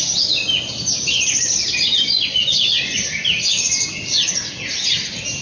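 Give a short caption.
Morning birdsong.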